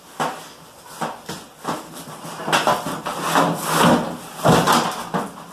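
Cardboard shipping box being tipped over and turned on a wooden table: a run of scrapes of cardboard on wood and dull knocks, loudest about three and a half to four and a half seconds in.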